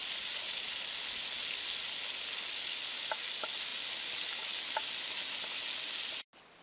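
Skewered whole shrimp deep-frying in hot oil: a steady sizzle with a few brief pops around the middle, cutting off suddenly near the end.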